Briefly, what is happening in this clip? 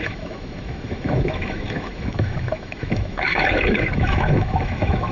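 Underwater sound picked up through an action camera's waterproof housing.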